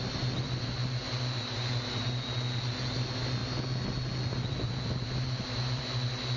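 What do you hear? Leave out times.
Parrot AR.Drone quadcopter's motors and propellers running in flight, heard up close from a camera mounted on the drone: a loud, steady whine that drifts a little in pitch over a low hum.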